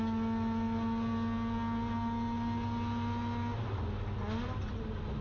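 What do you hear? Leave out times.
Mazda RX-8's 192 PS four-port Renesis rotary engine, breathing through a long-tube exhaust with a Borla silencer, pulls hard with its pitch climbing slowly.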